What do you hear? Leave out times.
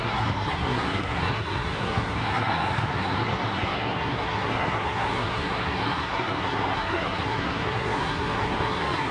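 Boeing 747's four jet engines giving a steady rumble during its takeoff roll.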